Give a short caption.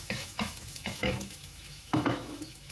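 Wooden spatula stirring sliced onions in olive oil in a nonstick frying pan, a quick run of knocks and scrapes against the pan over a soft sizzle.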